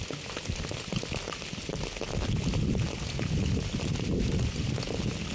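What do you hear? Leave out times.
Rain falling on wet asphalt and a puddle: a steady patter of many small drop ticks. A low rumble swells and fades several times underneath.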